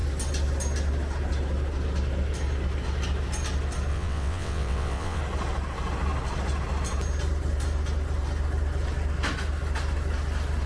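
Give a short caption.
Diesel engine of a heavy 4x4 expedition truck running with a steady deep hum.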